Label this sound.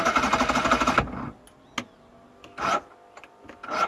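outboard motor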